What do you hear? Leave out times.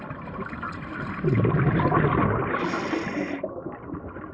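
Scuba diver's exhaled bubbles from a regulator, heard underwater.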